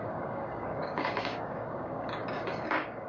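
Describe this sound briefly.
Chef's knife dicing a white onion on a wooden cutting board: a scattering of short chopping knocks.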